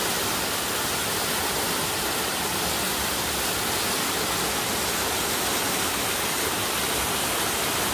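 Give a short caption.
Waterfall cascading over rock into a pool: a steady rush of falling water.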